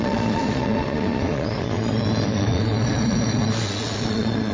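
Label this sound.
train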